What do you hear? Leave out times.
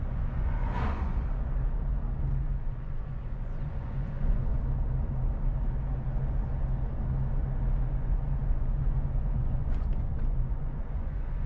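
Steady low rumble of a car driving at highway speed.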